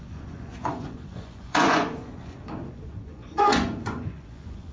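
Sheet-metal hood of a 1962 Bolens Ride-a-matic being lowered and pushed into place by hand: a faint knock, then three sharp metal clunks, the last and loudest ringing briefly.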